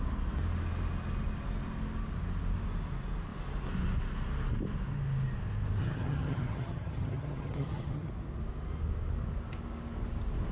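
Steady low rumble of a running motor-vehicle engine, with a few faint clicks.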